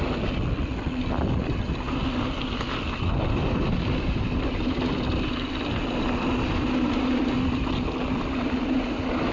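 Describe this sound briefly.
Mountain bike rolling down a dirt singletrack: wind buffeting the camera microphone and the knobby tyres rumbling over the ground, with a faint steady hum underneath.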